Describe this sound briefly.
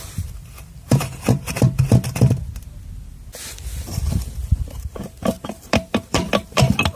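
Hand-sawing through the steel tube of a car shock absorber strut.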